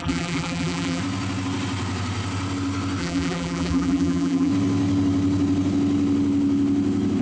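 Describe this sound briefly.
Supercharged 5.0 L stroker V8 of a 2004 Ford Mustang Mach 1 idling steadily.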